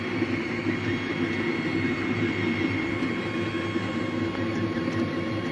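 Tevo Tornado 3D printer running a print: its stepper motors whir in a steady, fluttering run as the print head and bed move, over the steady whine of its cooling fans.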